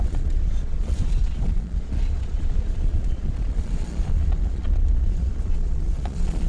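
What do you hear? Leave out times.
Off-road 4x4 driving along a dirt track: a steady low engine and tyre rumble with wind buffeting the microphone and a few light knocks from the rough surface.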